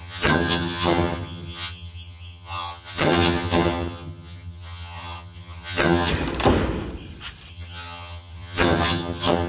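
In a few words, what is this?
bat hitting ball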